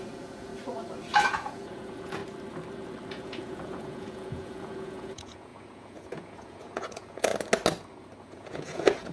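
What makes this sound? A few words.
kitchen utensils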